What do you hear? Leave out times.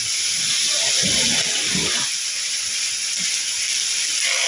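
Sponge gourd sizzling in a hot wok.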